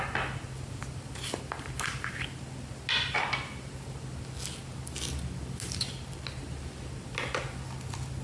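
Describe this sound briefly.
Slime being pressed and squeezed by hand.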